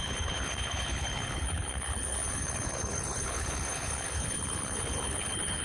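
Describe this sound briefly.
Hirobo Lepton EX radio-controlled helicopter in flight: the steady high whine of its electric motor and drivetrain with the whir of the rotor blades.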